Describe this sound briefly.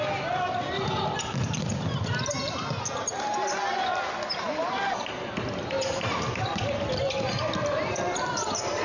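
A basketball bouncing on a hardwood gym floor during play, with many indistinct voices of players and spectators talking and calling out.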